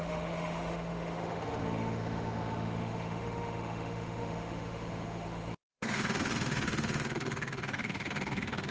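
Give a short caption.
Industrial wood chipper running. First comes a steady machine drone from the chipper line.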